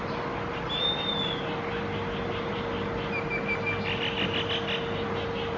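Bird calls: a clear whistled note that rises and falls about a second in, then a few short notes and a quick run of chirps around the middle, with another whistle at the end. A steady hum and background hiss run underneath.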